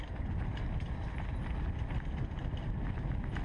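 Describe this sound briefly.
Bicycle rattling and clattering over a rough, cracked concrete lane on a downhill ride, with wind rushing over the microphone.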